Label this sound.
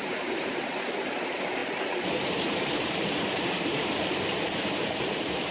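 river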